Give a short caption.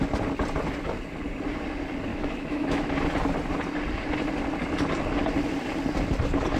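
Mountain bike descending a rough dirt trail: continuous rattling and clatter of the bike over bumps, with tyre noise on dirt and a steady low hum underneath.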